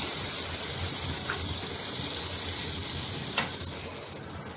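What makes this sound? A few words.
frying butter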